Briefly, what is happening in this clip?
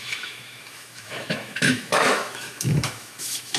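Scattered clicks and knocks from the parts of a Ninja Creami Breeze ice cream maker being handled during setup.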